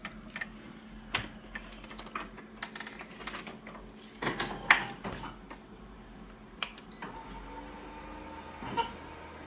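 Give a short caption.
Office multifunction copier making a copy. Scattered clicks and knocks come first.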